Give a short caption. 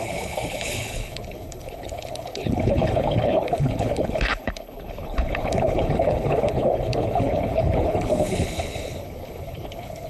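Scuba diver breathing through a regulator underwater: about four breaths, each a short hiss on the inhale and a longer rush of exhaled bubbles.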